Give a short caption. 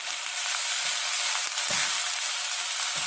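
Chinese flowering chives and carrot strips sizzling steadily in hot oil in a wok while being stirred, with soft scrapes and knocks of the spatula against the pan.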